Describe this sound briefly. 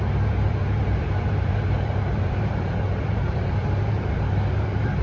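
Inside an older-fleet BART rapid-transit car running at speed: a loud, steady rumble of wheels on rail and running gear.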